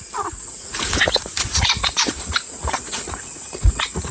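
Footsteps and light scuffs on dry dirt among grey francolins, with a few short bird calls near the start and a low thump near the end.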